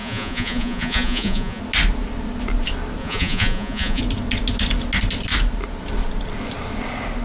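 Computer keyboard typing: irregular bursts of keystrokes with short pauses between them, as a terminal command and then a password are typed.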